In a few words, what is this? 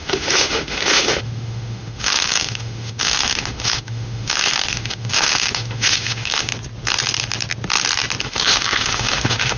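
slime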